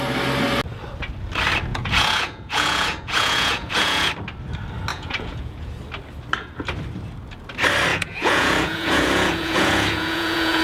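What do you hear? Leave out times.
Cordless drill running in a string of short bursts.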